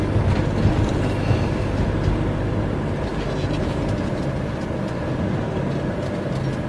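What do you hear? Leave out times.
Fiat Ducato-based motorhome driving along a town street, its diesel engine and road noise heard from inside the cab as a steady low drone.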